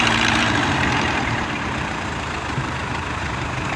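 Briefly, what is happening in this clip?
Wooden fishing boat's inboard engine running steadily under way.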